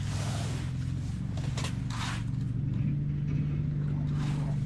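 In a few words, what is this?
motor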